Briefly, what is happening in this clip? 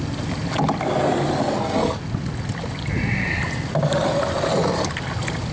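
Double-bladed paddle stroking a plastic canoe along.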